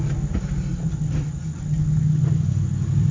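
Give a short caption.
Scattered knocks and clunks as a bus tire is worked off its steel split-ring wheel by hand, over a steady high insect drone.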